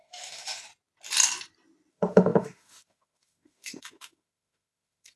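A person sipping brandy over ice from a glass tumbler with a slurp and a swallow, then a few light clicks about four seconds in as the glass is set back down on the stone worktop.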